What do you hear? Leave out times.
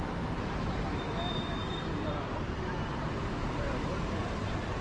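City street traffic noise: cars running along the road.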